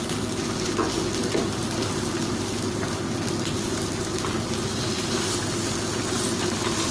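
Food frying on the grill plate of an electric 2-in-1 hotpot grill: a steady sizzle with scattered small pops, getting a little louder near the end.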